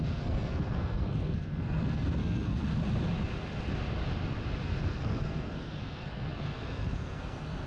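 Wind rushing over a camera microphone during a paraglider flight: a steady low rumble of airflow, easing slightly in the second half.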